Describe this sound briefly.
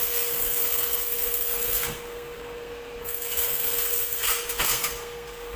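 Electric arc welding on a steel frame.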